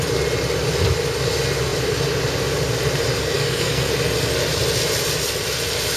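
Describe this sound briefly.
Tracked excavator's diesel engine running steadily under load while working a bogged machine out of deep mud.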